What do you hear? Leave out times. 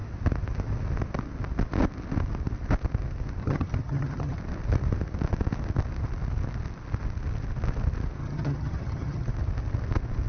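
Cabin noise of a Cessna 152 in flight: the loud, steady drone of its four-cylinder Lycoming engine and propeller, with a constant crackle over it.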